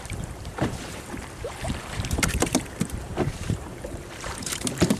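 Sea water slapping against a small boat's hull, with wind buffeting the microphone and a few sharp knocks and splashes.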